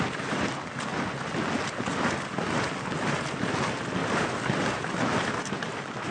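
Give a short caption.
Boots of a marching column of soldiers crunching on packed snow, a dense rhythmic tramp of many feet.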